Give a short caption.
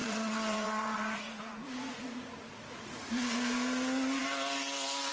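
Hillclimb race car's engine at full throttle up the course.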